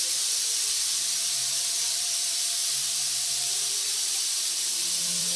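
Steam hissing steadily out of a stovetop pressure cooker's vent under its whistle weight, the cooker up to pressure.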